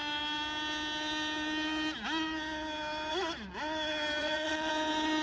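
Zenoah 32cc two-stroke petrol engine of a radio-controlled speedboat running at high revs in a steady high whine. It dips briefly in pitch and comes straight back up about one and a half seconds in, and twice more in quick succession around three seconds in.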